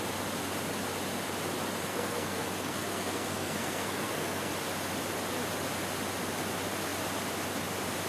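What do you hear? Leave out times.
Loud, steady rush of turbulent white water: the hydroelectric plant's outflow churning past concrete piers and running down rocky rapids.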